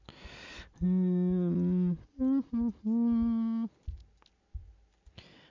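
A sound built from a processed sample, played back from the computer. A short hiss comes first, then a held low note of about a second with a small dip in pitch, then two quick higher notes and another held note; the notes are cut off sharply at the top, as by a high-cut EQ.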